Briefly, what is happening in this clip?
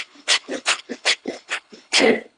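Bhastrika pranayama (bellows breath).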